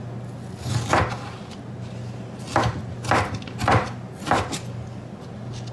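Kitchen knife chopping green bell pepper on a plastic cutting board: five sharp knocks of the blade striking the board, the first about a second in, then four in quicker succession.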